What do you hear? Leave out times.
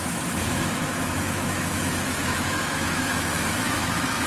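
Kubota rice combine harvesters working under load, their diesel engines and threshing gear running with a loud, steady drone and mechanical clatter as they cut and thresh standing rice.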